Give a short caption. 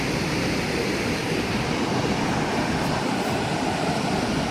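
Steady, even roar of the Awash River waterfall.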